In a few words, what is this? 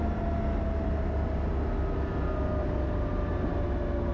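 car engine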